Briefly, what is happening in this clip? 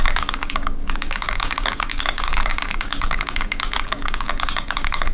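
Fast typing on a KBD67 custom mechanical keyboard with lubed and filmed NovelKeys Cream linear switches in an aluminium plate and GMK keycaps: a dense run of keystrokes with brief pauses.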